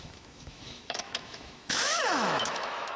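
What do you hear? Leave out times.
Cordless impact wrench at a truck's front wheel: a few light clicks.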